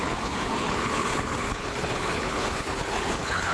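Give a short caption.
Go-kart engine running hard, its pitch rising and falling with the throttle through the corners, with other karts' engines around it.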